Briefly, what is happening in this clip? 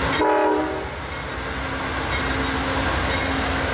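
Amtrak GE Genesis diesel locomotives pulling a passenger train past at low speed, their engines rumbling.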